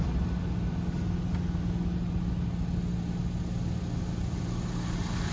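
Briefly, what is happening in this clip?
Mark VII automatic car wash machine running over the car, heard from inside the cabin. A steady low machine drone runs throughout.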